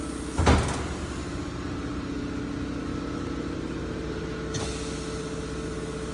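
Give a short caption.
Vacuum forming machine running with a steady motor hum.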